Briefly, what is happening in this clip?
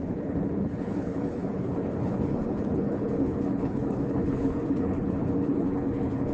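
Electric cogwheel railcar of the Pilatus Railway running downhill on its rack track, heard from inside the cab: a steady running drone with a constant low hum.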